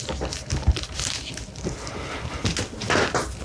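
Plastic-sheathed electrical cable being uncoiled from its roll by hand: faint, intermittent rustling and scraping, with a louder rustle about three seconds in.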